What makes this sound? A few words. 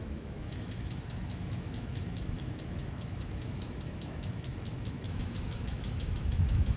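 bicycle freewheel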